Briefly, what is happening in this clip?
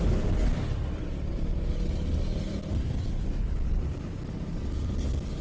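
Motorcycle riding at highway speed.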